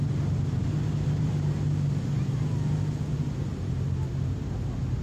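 Steady low rumble of outdoor beach ambience at the water's edge, even throughout with no distinct events.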